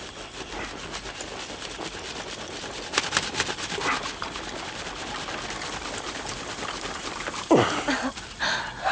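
Fast, dry rubbing and rasping with many quick ticks, as a fire is worked up by friction in the hands. About seven and a half seconds in come a few louder rushing puffs, breath blown onto the smouldering tinder.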